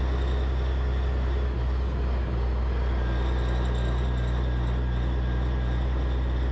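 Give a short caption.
A vehicle engine runs steadily as a low drone, with road and wind noise over it.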